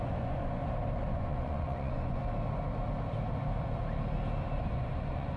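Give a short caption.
Steady low mechanical drone with a constant mid-pitched hum above it, unchanging throughout.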